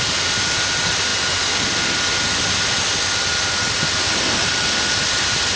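Steady drone of a Piper PA-28-151 Cherokee's four-cylinder Lycoming engine and propeller, heard inside the cabin in flight, with a faint steady high tone above it.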